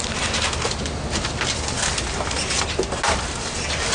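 Steel trowels scraping and smearing adhesive mortar onto a window reveal in light, irregular strokes. One sharp knock about three seconds in.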